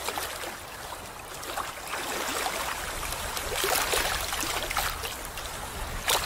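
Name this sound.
ocean waves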